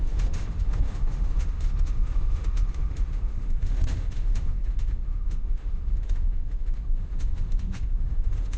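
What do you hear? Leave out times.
Inside a moving bus on a rough dirt road: a loud, steady low rumble from the engine and tyres, with frequent rattles and knocks from the bus body as it bumps along.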